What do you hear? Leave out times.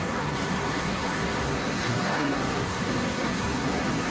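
Automatic horizontal hydraulic baler running: a steady hum from its hydraulic power unit.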